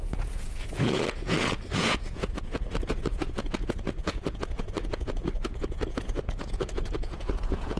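Hands pressing and squeezing a heap of fluffy freezer frost, giving a rapid, dense crunchy crackle, with a few louder scraping swishes about one and a half seconds in.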